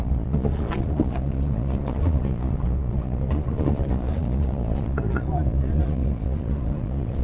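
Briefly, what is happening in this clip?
A steady low rumble of wind buffeting the microphone across an open field, under faint voices of people nearby. A few sharp knocks and clicks come from handling.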